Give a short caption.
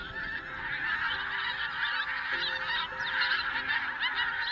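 A large flock of geese calling in flight.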